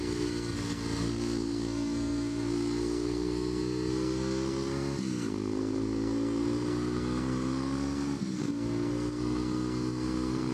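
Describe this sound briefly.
Kawasaki KLX250SF's single-cylinder four-stroke engine running through a Muzzy aftermarket exhaust while riding.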